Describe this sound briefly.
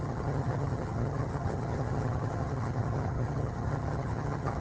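Leyland Titan PD2 double-decker bus's six-cylinder diesel engine running under way, a deep steady drone heard from inside the upper deck.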